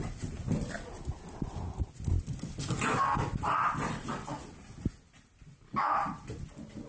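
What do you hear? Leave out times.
Golden retriever mix puppies and an adult dog playing: sharp barks come in several quick bunches of two or three, between softer shuffling and paw clatter on a hard floor.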